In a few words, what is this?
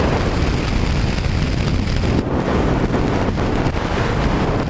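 noise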